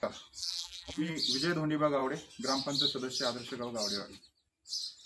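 Men's voices talking, with birds chirping in short high calls over and between them.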